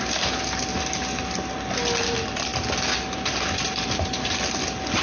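Plastic wrapping crinkling and tearing as it is peeled off a Rainbocorns Wild Heart Surprise toy egg: a dense, continuous run of crackles.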